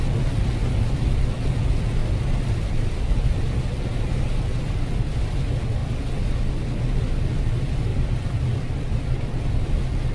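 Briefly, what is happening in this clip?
Steady car noise heard from inside the cabin while driving at speed on a rain-soaked highway: a low rumble of engine and tyres, with the hiss of tyres on wet asphalt and rain on the car.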